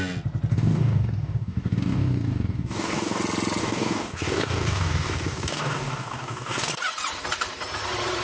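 Motorcycle engines in a series of short cut-together clips: revving, running and accelerating, the engine note rising and falling and changing abruptly several times as one clip gives way to the next.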